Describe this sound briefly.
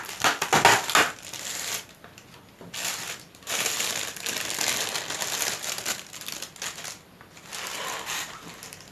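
Clear plastic food tray crackling and clicking as its thin lid is fingered and pried open.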